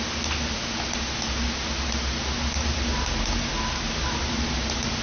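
Computer mouse clicking irregularly, about a dozen short sharp clicks over a steady low hum, as curve control points are selected one by one.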